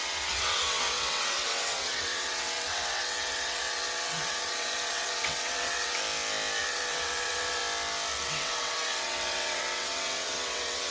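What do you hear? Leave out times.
Corded electric dog clippers fitted with a #10 blade, running with a steady motor hum as they shave the dog's coat down its legs.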